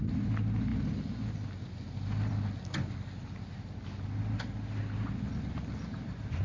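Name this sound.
SUV engine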